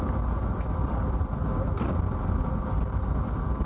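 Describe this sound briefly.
Steady rumble of a passenger train carriage running along the rails, heard from inside the coach, with a faint steady hum above it.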